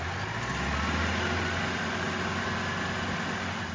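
Open Jeep's engine run up in gear, swelling and then holding steady while the vehicle stays put. The drive has gone completely free, which the owner puts down to a failed clutch plate.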